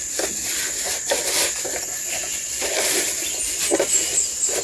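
Plastic packaging rustling and crinkling in short handling noises as a small blue scale is unwrapped, over a steady high-pitched insect drone.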